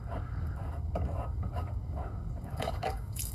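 Light knocks and rubbing from hands working the camper's plastic low-point drain caps, a couple of sharper clicks about three seconds in, over a faint steady low rumble.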